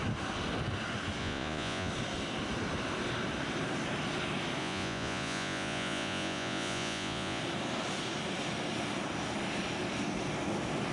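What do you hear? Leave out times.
Boeing 737-800 jet engines running at low taxi power as the airliner rolls slowly along the runway.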